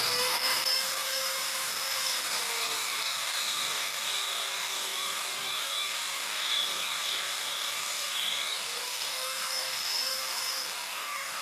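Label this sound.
domino joiner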